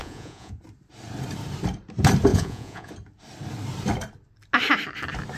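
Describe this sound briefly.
Kitchen drawer slid open and shut several times in quick succession, its runners rumbling and knocking, to show that the non-slip shelf liner inside stays put.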